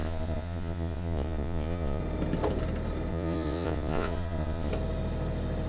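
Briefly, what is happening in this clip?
Kioti DK6010 tractor's diesel engine running steadily while its Kioti KB2485 backhoe digs, with a hydraulic whine that comes and goes as the controls are worked. Scattered sharp knocks and scrapes of the steel bucket against rock and roots.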